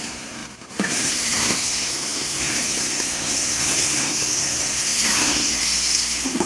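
Chicken breasts sizzling on the hot grates of a Char-Broil Grill2Go X200 gas grill, a steady hiss that starts suddenly about half a second in as the lid is lifted, with a sharp tick near the end.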